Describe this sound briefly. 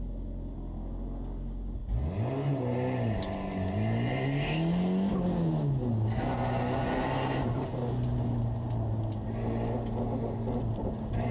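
1980 Volvo 242's turbocharged B23 four-cylinder idling, heard from inside the cabin.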